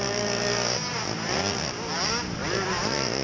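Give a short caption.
Small youth racing quad engines at full throttle, heard onboard; the nearest engine's pitch climbs and drops back several times as it accelerates and backs off through the turns.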